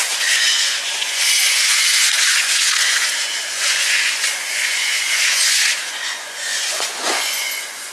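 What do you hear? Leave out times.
Rustling and scuffing of clothing and hiking boots as a man pulls the boots on and laces them.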